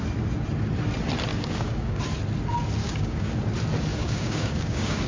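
Plastic grocery bags rustling as they are handled, over a steady store background hum, with two short beeps a little past two seconds in.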